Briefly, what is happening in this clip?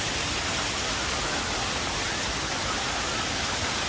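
Ornamental fountain water spraying and splashing down: a steady, even rush of water.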